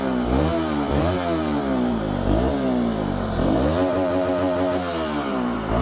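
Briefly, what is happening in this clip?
Bajaj Pulsar RS200's single-cylinder engine idling and revved in about six quick throttle blips, each rising and falling back to idle. The exhaust has its stock bend pipe refitted in place of a louder pipe, which the owner says now gives a much quieter, normal sound.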